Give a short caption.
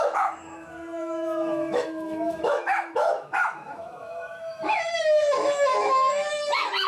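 Bluetick hound howling in long drawn-out notes, some held steady and some sliding down in pitch, broken by short sharp barks.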